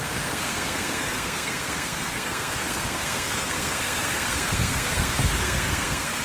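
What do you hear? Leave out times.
Steady rain falling on the river and on a steel pontoon, an even hiss.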